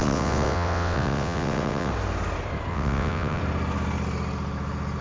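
Craftsman riding lawn tractor engine starting up and catching at once. It runs unevenly for the first couple of seconds, then settles into a steady run. It keeps running with nobody on the seat because the parking brake is set, which overrides the seat safety switch.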